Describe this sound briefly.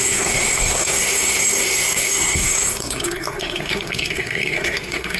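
Kitchen faucet running into a stainless steel sink with a steady hiss of water.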